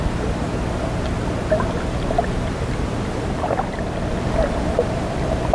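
Muffled underwater ambience heard through a submerged action camera's housing: a steady low rumble with a faint hum, dotted with small clicks and pops, the sharpest two about five and five and a half seconds in.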